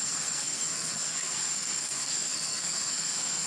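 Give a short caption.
Steady high-pitched drone of insects over a low outdoor hiss.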